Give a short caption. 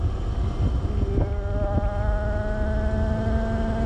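Brushless electric motor of a Razor electric dirt bike with a 48-volt eBay 2 kW kit, whining and rising slowly in pitch as the bike accelerates at full throttle, over heavy wind rumble on the microphone.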